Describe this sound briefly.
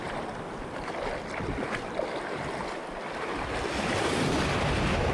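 Sea waves washing and splashing around a person wading in the surf, with wind on the microphone.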